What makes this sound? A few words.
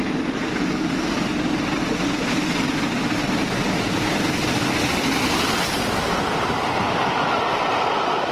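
steam train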